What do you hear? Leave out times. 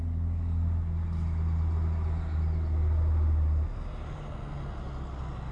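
Steady low engine hum of an idling vehicle.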